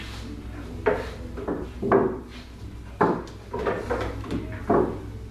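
Pool balls knocking: a cue tip striking the cue ball, then sharp clacks of billiard balls against each other and on the table, about nine knocks spread over six seconds.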